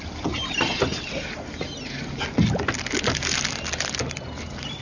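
Seabirds calling in scattered short cries over the water.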